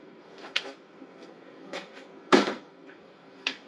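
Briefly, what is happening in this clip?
Hand tools clicking and tapping on metal.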